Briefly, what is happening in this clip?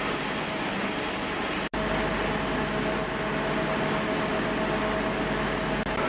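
East Midlands Trains diesel trains, an HST with its Class 43 power car and a Meridian, idling at the platform. Their engines give a steady drone with a low hum.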